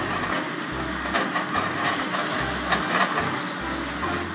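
Hydraulic rock breaker on a tracked excavator hammering rock: a dense, steady pounding over the machine's running engine, with a few sharper knocks.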